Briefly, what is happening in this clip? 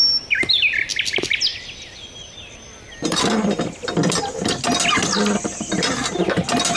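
A few short bird chirps.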